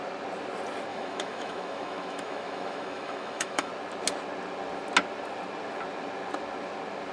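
Small screwdriver working the screws on a plastic cordless-telephone base: a handful of short, sharp clicks and taps, the loudest a little past the middle, over a steady background hum.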